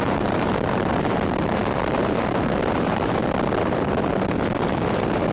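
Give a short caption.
Steady wind noise buffeting the microphone of a handlebar-mounted camera, over the inline-four engine of a 1991 Suzuki GSX750F Katana motorcycle running at road speed.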